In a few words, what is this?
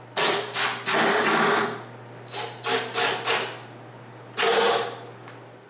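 nail gun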